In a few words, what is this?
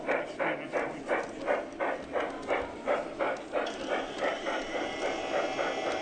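model train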